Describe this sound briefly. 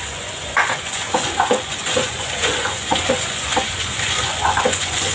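Plastic spatula stirring cooked black chickpeas in a non-stick kadhai: irregular scraping knocks against the pan over a faint steady sizzle.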